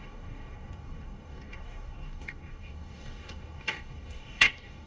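Small clicks and taps of metal parts being handled while a motorcycle's front fender is unbolted from the fork, with a sharp click a little under four seconds in and a louder sharp click about half a second later.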